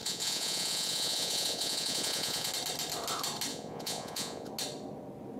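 Prize wheel spinning, its pointer ticking against the pegs: fast clicking at first that slows and spreads out, ending in a few single ticks as the wheel comes to rest about four and a half seconds in.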